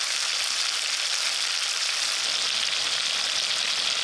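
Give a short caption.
Raw mango slices shallow-frying in hot sesame oil in an iron wok, giving a steady, loud sizzle.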